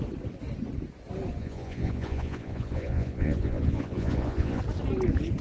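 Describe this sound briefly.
Wind buffeting the microphone over small waves lapping at a sandy shore, with scattered voices of people chatting nearby.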